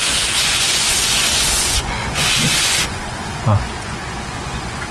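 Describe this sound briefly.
A person blowing hard on a hot bite of food held in chopsticks to cool it: three breathy blows.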